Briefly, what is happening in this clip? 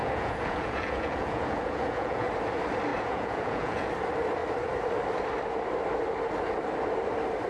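Toei 10-300 series (4th batch) subway train running between stations, heard from inside the car: a steady rumble of wheels on rail with a few faint rail-joint clicks.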